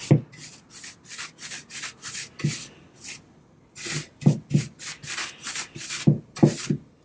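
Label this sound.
paintbrush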